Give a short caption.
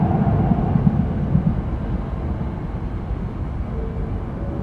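Hankyu electric train pulling out of the station. Its motor whine rises in pitch as it accelerates over a steady rumble of wheels on rail.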